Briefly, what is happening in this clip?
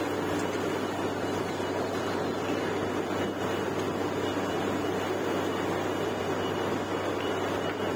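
Truck-mounted borewell drilling rig running while drilling, a loud steady machine din with a low hum underneath that barely changes.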